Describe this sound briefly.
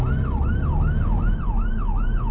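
Ambulance siren heard from inside the vehicle.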